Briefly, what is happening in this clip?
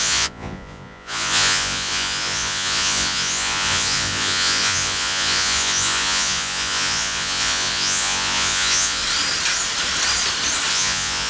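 1/24-scale slot cars racing on a multi-lane track, their small electric motors whining in many quick rising and falling sweeps as they speed up and slow down around the circuit.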